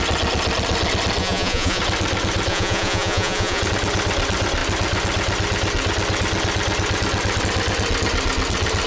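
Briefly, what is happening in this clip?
Petter A1 single-cylinder, air-cooled petrol stationary engine running steadily, with a fast, even beat of firing strokes.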